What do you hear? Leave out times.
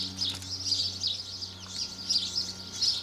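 Small birds chirping and singing continuously over a steady low hum.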